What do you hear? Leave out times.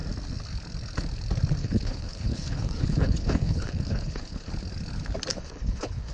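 Mountain bike riding over a rough trail: a continuous rumble with irregular knocks and rattles from the bike over uneven ground.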